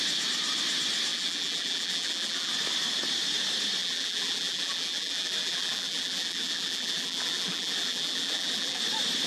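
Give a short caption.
Steady, high-pitched chorus of insects, unbroken and even in level.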